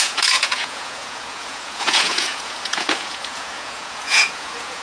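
A man collapsing onto a gravel path. There is a sharp crack at the start and a quick run of knocks after it, then scuffing on the gravel about two seconds in and a single sharp click about three seconds in.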